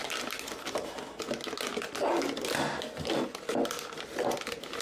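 Disposable plastic piping bag crinkling and rustling as it is pulled open and handled, with quick irregular crackles.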